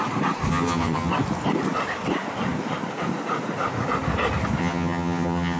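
A dog panting in quick, even breaths, several a second.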